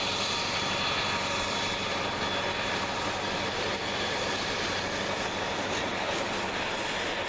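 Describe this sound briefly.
Diesel freight train passing.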